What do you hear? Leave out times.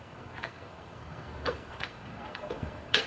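Scattered light clicks and ticks of a screwdriver working a screw out of a plastic fan grille.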